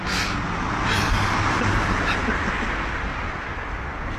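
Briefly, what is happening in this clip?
Leafy tree branch rustling and shaking in bursts as a dog hangs and swings from it by its teeth, over a low steady rumble.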